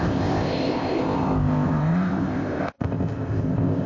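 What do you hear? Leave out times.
Historic racing car engines running at speed on a circuit, their pitch rising and falling as they pass.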